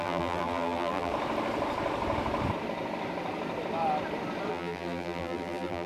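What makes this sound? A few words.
vehicle engine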